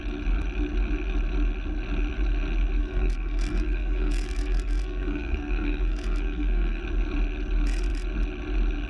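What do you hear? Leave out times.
Wind buffeting and road rumble on a camera mounted on a moving handcycle, with scattered clicks and knocks.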